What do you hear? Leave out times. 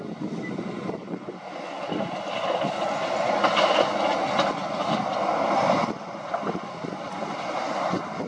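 Heavy diesel earthmoving machinery, a bulldozer and dump trucks, running steadily.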